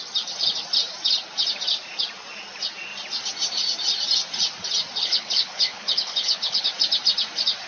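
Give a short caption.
Baya weavers chattering at their nest colony.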